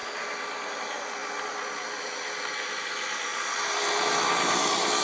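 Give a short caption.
Märklin miniclub Z-scale model train running past close by: a high, steady whir from its small motor and wheels that swells as the locomotive nears, stays even while the coaches roll past.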